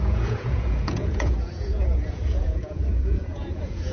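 Lada 2107 car door latch clicking open about a second in, over a low rumble on the microphone and voices in the background.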